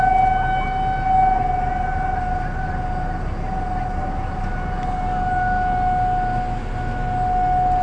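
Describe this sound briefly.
Outdoor tornado warning siren sounding one steady tone, swelling and fading a little in loudness.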